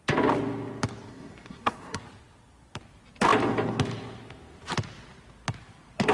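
Basketballs bouncing on a hardwood gym floor: three loud bounces about three seconds apart, each ringing and echoing around the hall, with lighter bounces in between.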